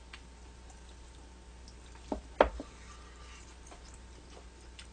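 Metal serving tongs clinking against the pot and a small dish while broth-soaked beef bulgogi and glass noodles are served. There are two sharp knocks a little past the middle, the second the loudest, among light clicks.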